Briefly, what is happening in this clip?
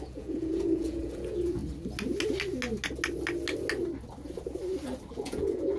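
A flock of domestic pigeons cooing together, a continuous overlapping low cooing.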